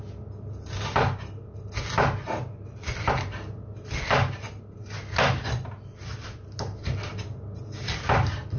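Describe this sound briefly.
Chinese cleaver chopping bell pepper on a cutting board.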